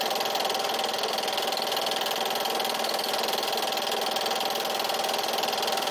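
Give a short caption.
8mm film projector running: a steady mechanical whir with a constant hum, unchanging in level.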